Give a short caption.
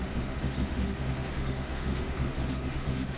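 John Deere 7730 tractor's six-cylinder diesel engine running steadily under load while baling hay.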